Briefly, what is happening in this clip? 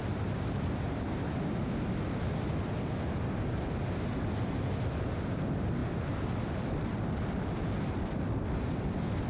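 Honda VTX motorcycle's V-twin engine running at a steady road speed, mixed with loud, steady wind rush on the microphone.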